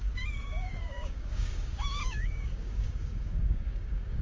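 Hungry stray cats meowing: two short meows, about half a second in and about two seconds in, over a steady low rumble.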